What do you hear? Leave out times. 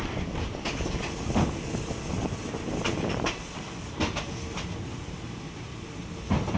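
Passenger train running, heard from an open carriage window: a steady rush of running noise, with the wheels clacking over rail joints at uneven intervals.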